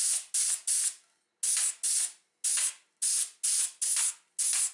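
Grease gun pumped in quick strokes, each stroke a short hissy spurt, about three a second, with a few brief pauses between runs. It is packing fresh grease into a Mercedes W126 front wheel-hub bearing.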